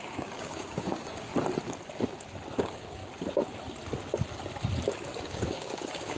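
Small mountain stream trickling and splashing over rocks, with a few short sharp sounds scattered through it.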